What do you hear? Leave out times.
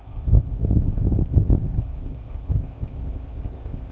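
Engines of cars and an open safari truck idling and creeping along a tar road, heard as a loud, uneven low rumble that surges and drops.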